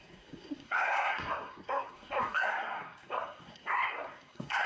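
Puppy barking repeatedly at a toy in play: a string of short barks starting about a second in.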